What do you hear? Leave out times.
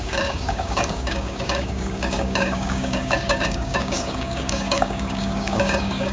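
A litter of Bangkaew puppies lapping and eating from plastic bowls on concrete, a busy patter of many small wet clicks and taps as they jostle at the bowls.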